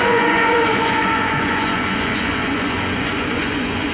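Exaggerated, drawn-out voiced yawns from several people, overlapping: long held tones that slowly sink in pitch.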